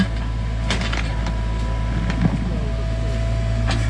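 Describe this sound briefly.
Sany U35 mini excavator's diesel engine running steadily under working load while its bucket digs and scrapes rocky dirt, with frequent sharp knocks and clacks of stones and bucket on rock.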